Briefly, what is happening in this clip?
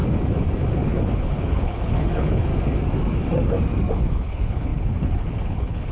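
KTM adventure motorcycle engine running at low speed as the bike rolls along and pulls up.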